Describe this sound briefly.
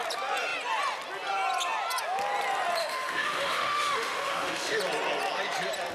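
Live basketball game sound in a large gym: a basketball bouncing on a hardwood court, many short sneaker squeaks and crowd voices.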